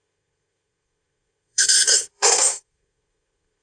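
Reed pen (qalam) scratching across paper in two short strokes close together, about two seconds in, as the nib draws a letter.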